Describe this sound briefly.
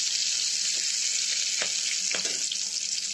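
Whole spices (bay leaves, cardamom pods, cloves and cinnamon) sizzling in hot oil in a metal kadai.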